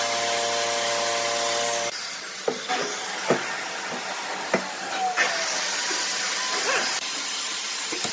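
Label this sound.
hammer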